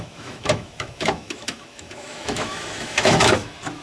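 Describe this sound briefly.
VHS cassette pushed by hand into the front-loading carriage of a Sony SLV-400 VCR, with repeated plastic and metal clicks and clunks.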